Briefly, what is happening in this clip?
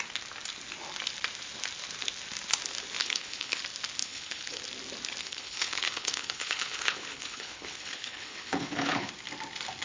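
Eggs frying in oil in a hot crepe pan, sizzling with fine irregular crackles over a steady hiss.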